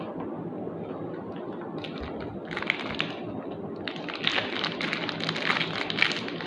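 Cigars being sorted through by hand: a rapid patter of small clicks and crinkles, growing busier from about three and a half seconds in.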